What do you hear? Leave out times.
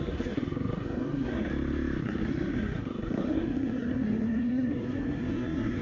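KTM 350 EXC-F's single-cylinder four-stroke engine revving up and down as the enduro bike is ridden, the pitch rising and falling with the throttle.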